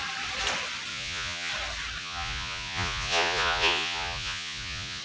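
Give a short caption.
Large white plastic drums being handled and stacked on wooden pallets: several knocks and scrapes at irregular moments over a steady hiss.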